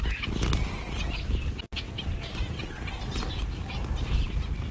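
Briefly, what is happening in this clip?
A flock of small finches, zebra finches among them, chirping and fluttering their wings as they land on and take off from a hand. Their short, scattered calls sit over a steady low rumble.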